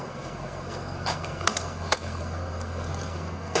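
Ford E-450 ambulance's engine idling with a steady low hum. A few light knocks come between about one and two seconds in.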